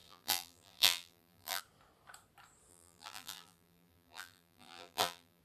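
Irregular sharp clicks and taps of small plastic and metal parts being handled: the opened plastic housing and metal fuse clips of a Noark fuse disconnector. There are about a dozen of them, loudest about a second in and near the end.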